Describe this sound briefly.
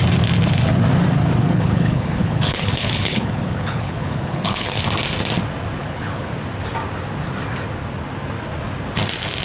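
Stick (arc) welding tacking steel gate bars.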